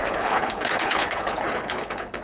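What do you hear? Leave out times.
Clear protective plastic film being peeled off a large TV screen, crackling as it comes away. A few sharp crackles come first.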